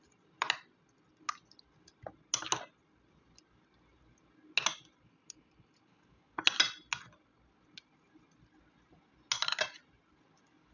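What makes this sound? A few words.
spoon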